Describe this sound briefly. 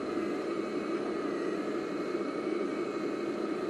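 Steady whirring of the scratch-built RC rollback's small electric winch motor and gearing as it draws a model pickup up the tilted bed.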